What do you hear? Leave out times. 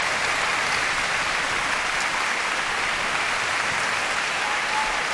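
Concert hall audience applauding, a dense steady clapping that starts abruptly just as the harp concerto ends.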